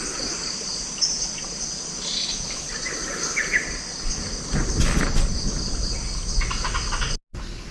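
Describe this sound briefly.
Tropical forest ambience: insects droning steadily in a high pitch, with scattered short bird chirps.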